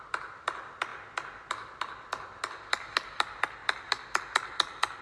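A slow clap by one person: single sharp hand claps that speed up steadily from about three to about five claps a second.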